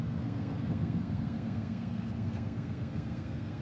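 Steady low engine drone, a deep even hum with a few faint clicks over it.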